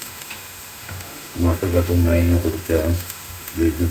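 Chopped onions sizzling in oil in a non-stick frying pan, stirred with a silicone spatula. A louder pitched, voice-like sound comes in over the frying from about one and a half seconds in and again near the end.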